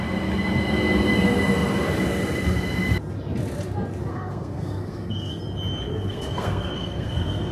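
A train in motion: a steady rumble with high-pitched steady whines over it. The sound shifts about three seconds in, and a single high whine comes in at about five seconds.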